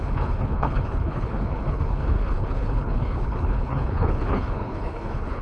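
Steady low road and engine rumble of a car being driven, heard from inside the vehicle.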